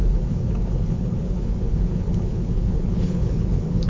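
Steady low road and tyre noise inside the cabin of a Tesla Model 3 electric car moving slowly, at about 20 mph.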